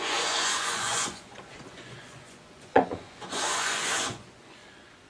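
Krenov-style wooden hand plane taking two strokes along a board, each shaving cut lasting about a second, with a sharp wooden knock between them. The blade has just been set to take a fine smoothing shaving.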